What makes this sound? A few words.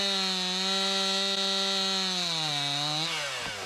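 pole saw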